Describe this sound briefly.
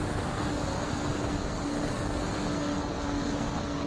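Model airplane's motor and propeller droning steadily in flight, heard from on board with wind rushing over the microphone.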